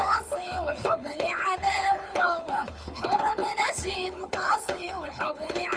Jens en zijn vrouw tijdens Buurtfeest De verademing
Segbroek, The Netherlands, 12 May 2012